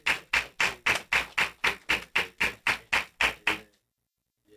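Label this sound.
clapping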